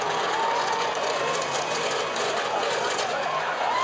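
Demolition derby din: motorhome engines running amid steady crowd noise, with a patch of rapid rattling clatter near the middle and a few shouts from the stands.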